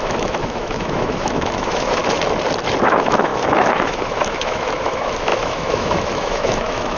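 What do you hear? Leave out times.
RC car driving over grass, heard from a camera mounted on the car: a steady, noisy rattle and rumble of the motor and chassis on rough ground.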